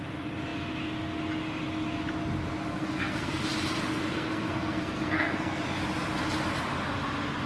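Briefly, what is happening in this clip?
Heavy diesel machinery running steadily with a low hum: the wheel loader pushing the unloaded sand heap and the gravel ship's grab crane at work.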